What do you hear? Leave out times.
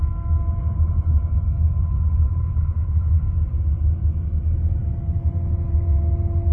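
Space-probe sound presented as the sound of Jupiter's moon Io.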